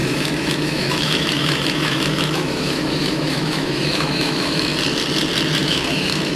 401 South Lucas Street - Early morning bathroom routine